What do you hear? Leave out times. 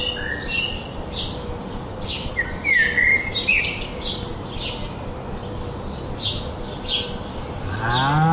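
A layered rural soundscape.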